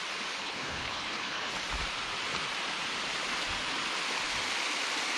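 Small waterfall splashing down layered rock ledges into a creek: a steady rush of falling water that grows slightly louder.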